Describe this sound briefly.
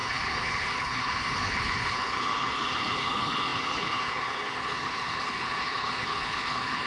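Electric heat gun blowing steadily with a motor whine, held on a thermoplastic heat-shrink hose clamp to shrink it down onto a coolant hose.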